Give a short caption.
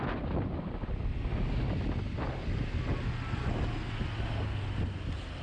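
Wind rushing over the camera microphone on a moving Honda PCX 125 scooter at city speed, mixed with the road and engine noise of the ride.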